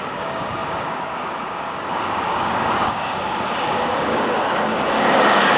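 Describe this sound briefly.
Train passing on the line.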